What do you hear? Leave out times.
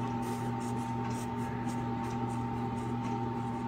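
Pencil scratching on paper in short, irregular strokes while block letters are written, over a steady low electrical hum.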